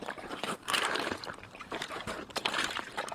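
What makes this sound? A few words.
footsteps in mud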